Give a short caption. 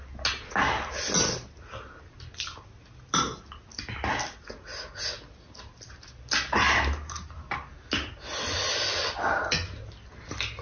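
Close-miked eating sounds of a person chewing food, in irregular short bursts, from a mukbang of noodles and momo.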